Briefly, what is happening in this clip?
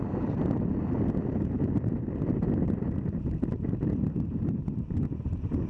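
Steady low wind rumble on the microphone of a motorbike's camera, with the motorbike's running and road noise mixed underneath.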